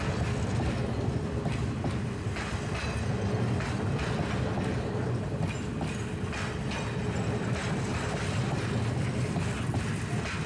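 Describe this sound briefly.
Railway passenger carriages rolling past at close range, their wheels clicking and clattering over the rail joints.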